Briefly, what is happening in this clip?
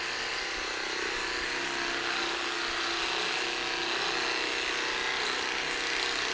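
Electric dog hair clipper switched on and running with a steady buzz as it trims a small dog's coat.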